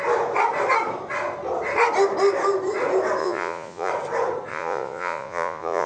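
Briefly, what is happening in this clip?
Dogs in shelter kennels barking continuously, many barks overlapping with no break.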